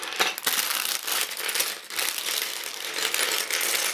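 A clear plastic parts bag crinkling and rustling as it is handled and emptied, with the loose Lego plastic pieces inside clattering.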